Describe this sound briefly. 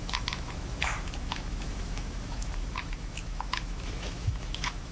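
Scattered small clicks and ticks of a hot glue gun being handled at close range while it misbehaves, over a steady low electrical hum.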